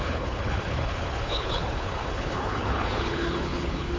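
Motorcycle riding along a road, heard from the rider's camera: a steady low rumble of wind buffeting the microphone over the engine. A brief, faint double high beep comes about one and a half seconds in, and a steady hum joins near the end.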